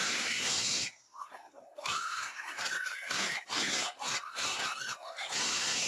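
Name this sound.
screaming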